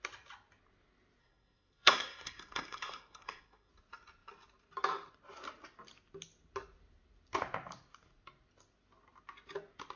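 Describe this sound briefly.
Cardboard box and clear plastic packaging tray being opened and handled: irregular clusters of crackling, rustling and plastic clicks, with short quiet gaps between.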